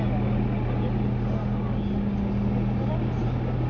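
A vehicle engine idling steadily, a low, even hum with no revving, under outdoor background noise.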